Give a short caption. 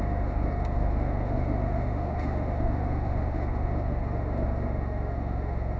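2014 Honda NC750S DCT's parallel-twin engine running on the move, under a steady road and wind rumble on the bike-mounted microphone.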